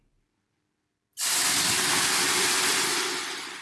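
Water thrown onto the hot stones of a sauna heater, flashing into steam: a sudden loud hiss about one and a half seconds in that slowly dies away.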